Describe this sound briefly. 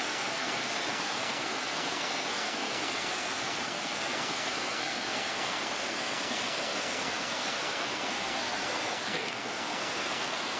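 A waterfall pouring into a plunge pool, with the creek running over rocks below it: a steady, unbroken rush of water.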